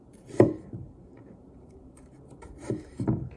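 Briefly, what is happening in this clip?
Damascus chef knife dicing apple on a cutting board.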